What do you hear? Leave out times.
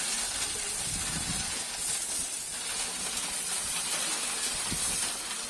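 Motorised coffee grinder running steadily while roasted coffee beans are fed into its hopper and ground, a constant noisy whir.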